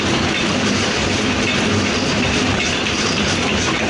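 Continuous loud mechanical clatter and rumble of forging-shop machinery running.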